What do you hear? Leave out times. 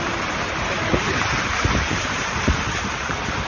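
Steady rushing wind noise on the microphone.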